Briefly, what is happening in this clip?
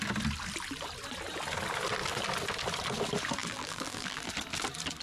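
Shallow seawater splashing and trickling as hands work in the water of a tidal fish trap.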